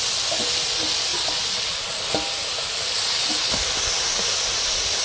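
Small fish sizzling as they fry in hot oil in a kadai: a steady hiss, with a few light clicks as a spatula turns them.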